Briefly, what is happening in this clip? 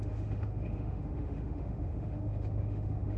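Steady low hum of a car cabin, with faint mouth clicks and smacks of someone chewing a burrito.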